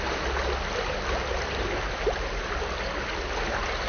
Emonska cesta, Ljubljana - flow of Gradaščica river
small Gradaščica river carries a lot of water and is flowing quickly after rainy days
(Sony PCM D50, DPA4060)
Ljubljana, Slovenia, 5 November 2012, 23:15